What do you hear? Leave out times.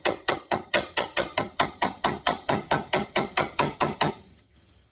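Hand hammer tapping on sheet metal at a truck's cab corner.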